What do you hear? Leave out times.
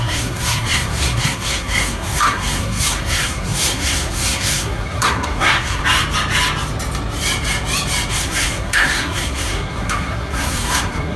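Kitchen work.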